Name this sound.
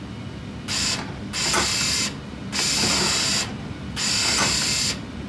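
winch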